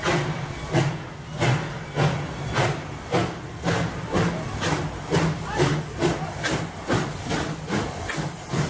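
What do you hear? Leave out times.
Ol49 steam locomotive pulling away with a passenger train.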